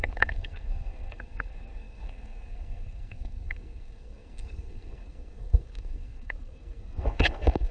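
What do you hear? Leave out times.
Muffled water rushing and gurgling around an action camera's submerged waterproof housing, with a low rumble throughout.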